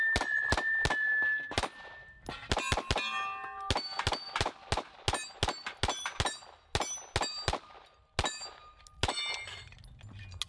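Atlas Gunworks Erebus 2011 pistol with a single-port compensator fired in quick strings of shots, with steel plates and poppers clanging and ringing as they are hit.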